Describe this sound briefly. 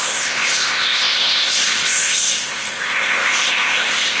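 Pressure washer jet hissing and spattering against a pumpkin's rind, a steady, fluctuating spray noise with the washer's motor humming underneath.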